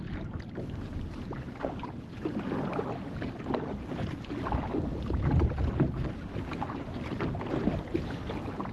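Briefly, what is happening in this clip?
Strong wind buffeting the microphone while a double-bladed kayak paddle strokes through choppy water, with irregular splashes.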